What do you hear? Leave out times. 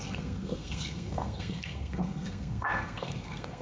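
Cats crunching and chewing dried fish out of glass bowls.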